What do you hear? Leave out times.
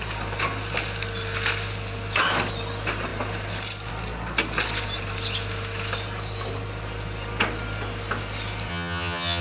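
Hitachi excavator's diesel engine running steadily under load, heard from the operator's cab, with a whine that comes and goes. Scattered knocks and cracks come from the bucket scraping mud and snapping brush in a ditch.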